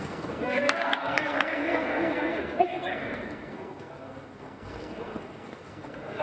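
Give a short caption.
Players' voices shouting and calling during an indoor five-a-side football match in a large hall, with several sharp thuds of the ball being kicked.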